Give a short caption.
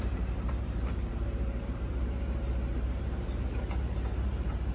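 COE pistachio shaker and receiver harvesting: a heavy machine engine runs steadily with a loud low rumble.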